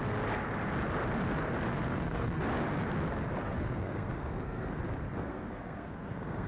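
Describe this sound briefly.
Wind buffeting the built-in microphone of iVUE 720p video glasses worn while riding a bicycle, a loud, steady rumbling noise that drowns out everything else.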